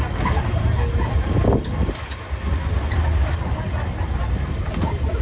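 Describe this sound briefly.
Riding in an open-sided shuttle tram on an unpaved road: a steady low rumble of the moving vehicle and wind on the microphone, with passengers talking in the background.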